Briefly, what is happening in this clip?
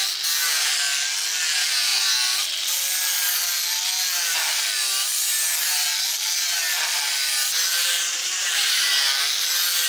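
Angle grinder with an abrasive disc grinding the steel blade of a rebar sword, its pitch wavering as it is pressed into the metal.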